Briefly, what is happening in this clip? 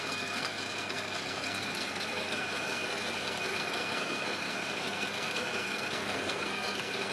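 A few light taps of hand-held parts.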